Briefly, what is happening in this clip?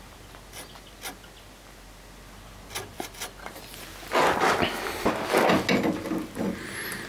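Rebar being handled and scraped.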